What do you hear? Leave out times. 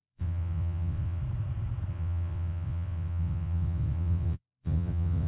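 Low, steady rumble of a passing cruise ship's engines.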